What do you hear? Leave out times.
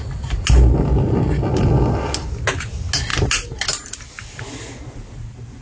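A long-nosed lighter clicking again and again at the burner of a Barthel benzine camping stove.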